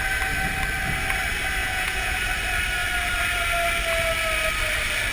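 Zip line trolley pulleys rolling along the steel cable: a steady whine that slowly falls in pitch as the incoming rider slows.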